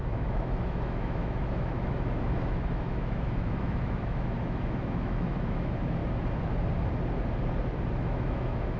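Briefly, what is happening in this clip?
A car driving at a steady speed: a low engine hum under even tyre and road noise.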